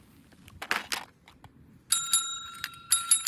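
A metal service bell (counter call bell) rung by pressing its plunger several times in quick succession, starting about two seconds in, each ding leaving a clear ringing tone that carries on. A short rustling noise comes about a second before the first ding.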